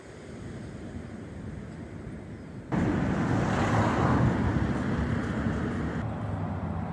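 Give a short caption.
Outdoor ambient noise.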